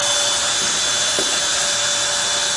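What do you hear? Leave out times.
Bissell 3-in-1 Turbo corded stick vacuum running steadily as its floor head is pushed over carpet, a constant motor whine over the suction noise, with a few small ticks.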